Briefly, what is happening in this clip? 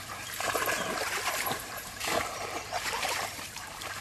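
A cocker spaniel splashing and bounding through a shallow running stream, water spraying around its legs in repeated surges with short lulls between.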